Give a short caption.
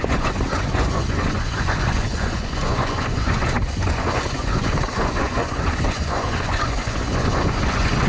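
Mountain bike riding fast down a rocky, leaf-covered dirt trail.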